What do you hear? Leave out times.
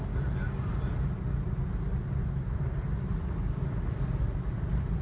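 Steady low rumble of road and engine noise inside a moving car's cabin.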